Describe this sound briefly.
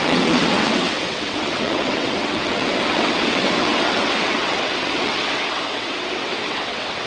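Jet roar of a Sea Harrier FA2's Rolls-Royce Pegasus turbofan as it flies past in a display.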